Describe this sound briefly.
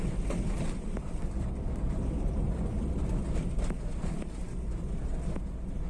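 Steady engine and road rumble of a car driving, heard inside the cabin, with a few light clicks or rattles.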